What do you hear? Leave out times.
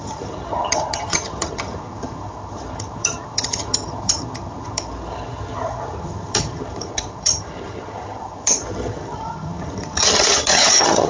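Light metallic clicks and taps of hand tools adjusting a mill's DRO scale mounting.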